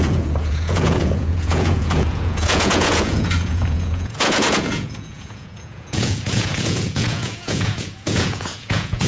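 Bursts of heavy automatic gunfire from truck-mounted guns, with a short lull about five seconds in before rapid bursts resume. A steady low hum runs under the first four seconds.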